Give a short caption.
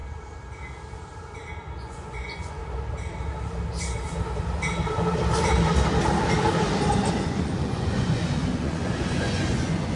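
Union Pacific double-stack intermodal freight train approaching and passing at speed.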